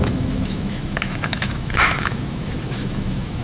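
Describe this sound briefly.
Hands handling an NVMe SSD enclosure.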